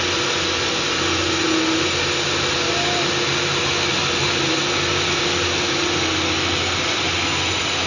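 Steady engine drone with a low hum and a constant higher tone, under an even hiss.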